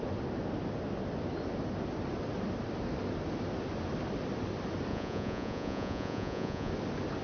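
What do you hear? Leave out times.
Steady rushing of water and wind, strongest in the low range and unbroken throughout.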